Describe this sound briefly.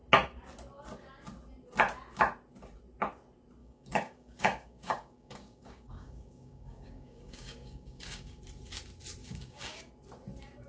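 Knife chopping on a cutting board.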